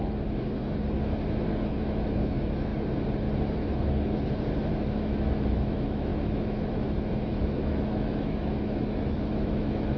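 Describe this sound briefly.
Cabin noise inside a NABI 416 transit bus: a steady engine and running noise with a low hum.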